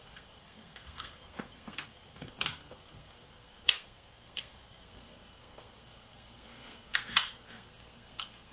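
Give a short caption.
Irregular sharp plastic clicks and taps.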